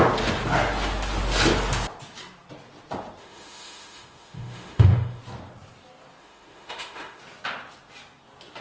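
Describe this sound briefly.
Laminate floorboards being slotted together and knocked into place: a quick run of knocks and clicks.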